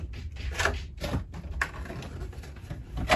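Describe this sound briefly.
Clear plastic box insert and foil booster packs being handled.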